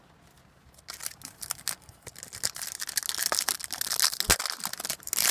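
A trading card pack wrapper being torn open and crinkled: a dense, crackling rustle starting about half a second in, with one sharp knock past the middle.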